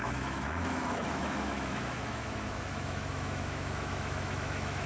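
Vehicle engine idling steadily, with a short blip of revs about a second in.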